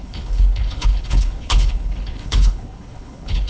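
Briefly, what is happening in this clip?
Typing on a computer keyboard: irregular keystrokes and clicks.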